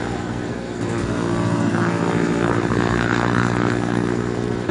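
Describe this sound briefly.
A small tractor's engine drones steadily in flight.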